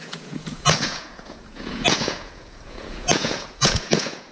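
Five shotgun shots at ducks over the decoys, spread over about three seconds, the last two in quick succession.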